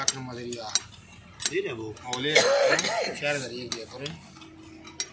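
Scattered metal clinks and taps of hand work on a combine harvester gearbox: steel parts and tools knocking against one another at irregular intervals.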